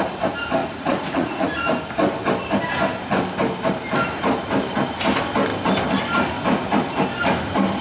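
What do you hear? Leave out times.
Industrial saddle tank steam locomotive working a freight train: a quick, even run of exhaust beats over steam hissing, growing louder as it approaches and draws past.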